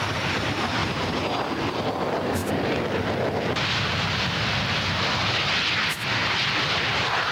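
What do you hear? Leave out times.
Hawker Hunter's Rolls-Royce Avon turbojet on a runway roll: a steady jet roar.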